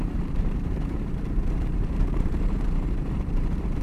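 Steady rumble of wind rushing past and a Yamaha V-Star 1300's V-twin engine running at highway speed, about 70 mph.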